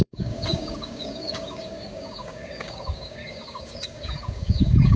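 Outdoor farmyard birds: small birds chirping over and over, with hens clucking. A brief dropout just after the start, and low rumbling bursts near the end.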